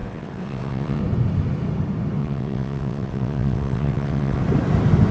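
Low rumble of wind on the microphone and surf at the tide pools, slowly growing louder, with a few light clicks just after the start.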